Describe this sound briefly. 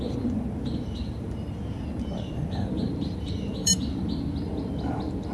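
Small birds chirping repeatedly over a steady low background rumble.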